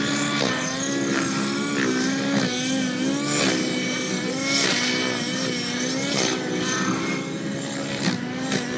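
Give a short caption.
Radio-controlled aerobatic model airplane's gas engine in flight.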